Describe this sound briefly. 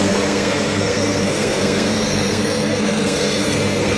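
Four-engine turboprop of a C-130J Hercules running on the ground.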